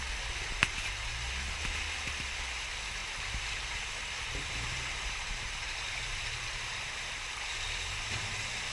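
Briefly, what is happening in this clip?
Rushing water of a rocky creek waterfall over a lifted Mazda pickup's engine, whose revs rise and fall as the truck crawls up the rocks.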